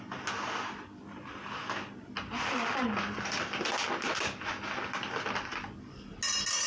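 Popcorn kernels poured from a plastic bag into a stainless steel pot, a run of quick small clicks and clatters against the metal, with a louder burst of clatter near the end.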